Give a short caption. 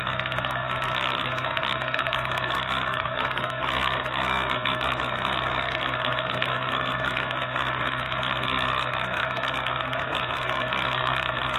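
Superbike engines idling steadily on the starting grid, picked up by a camera mounted on one of the bikes.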